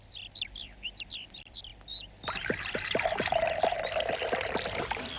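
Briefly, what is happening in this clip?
Small birds chirping, many short quick chirps one after another.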